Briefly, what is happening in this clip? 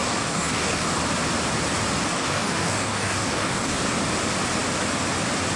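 Steady, loud rush of whitewater from a river in flood pouring through rapids.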